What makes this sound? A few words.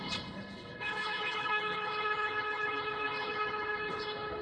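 vehicle horn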